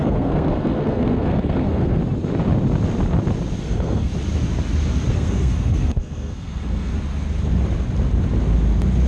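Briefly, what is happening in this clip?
Jet ski engine running at speed.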